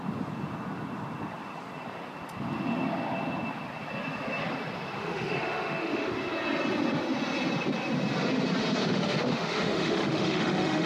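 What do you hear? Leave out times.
Jet airliner climbing out just after takeoff, its engine noise growing steadily louder as it comes overhead: a broad rumble with a thin steady whine above it.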